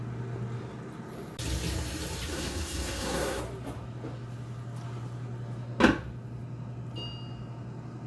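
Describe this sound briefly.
Induction cooktop humming steadily.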